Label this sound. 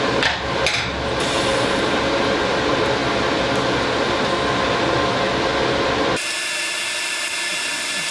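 TIG welder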